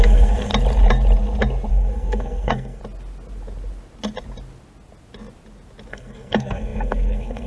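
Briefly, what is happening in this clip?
Minn Kota Turbo 50 electric trolling motor running submerged in a tub of water, its propeller churning the water.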